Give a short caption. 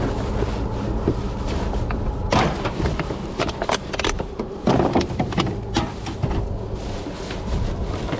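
Plastic rubbish bags rustling and crinkling as they are handled and rummaged, with scattered clicks and knocks of cans and bottles.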